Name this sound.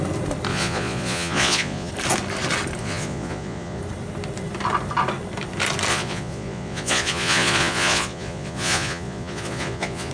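tap water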